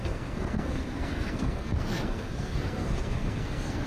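Wind rushing over the microphone of a camera on a moving bicycle, with steady low rumble and a few faint knocks.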